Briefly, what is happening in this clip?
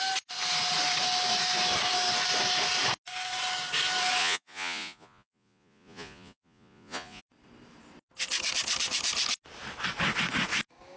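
Vacuum cleaner with a crevice tool running over a molded rubber floor liner.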